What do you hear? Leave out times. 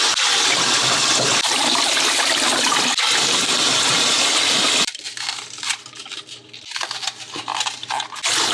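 Kitchen tap running in a spray into a bowl of water in a stainless steel sink, with hands splashing and rubbing vegetables in the stream.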